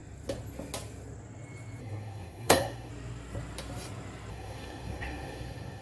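A few light clinks and knocks of kitchen utensils, the loudest about three seconds in, over a low steady hum.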